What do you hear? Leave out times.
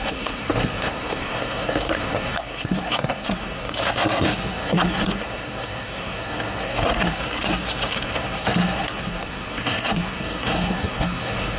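Mule deer buck feeding on bushes, with irregular rustling and scraping of branches and a few sharp clicks, in uneven bursts.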